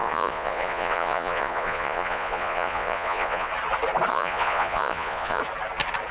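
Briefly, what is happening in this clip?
A dog barking in scattered short bursts over a steady background chorus of frogs.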